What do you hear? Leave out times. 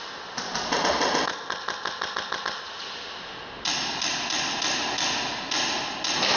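Airsoft guns firing full-auto: three short bursts of rapid clicking shots.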